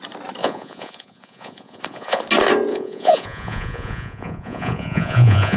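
Scattered clicks and knocks of hand tools and metal parts in an old truck's engine bay, the loudest a short clatter about two seconds in.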